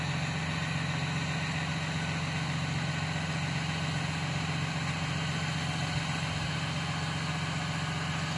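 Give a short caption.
2011 Dodge Ram 5500 bucket truck's engine idling steadily while the Altec AT37G boom is worked.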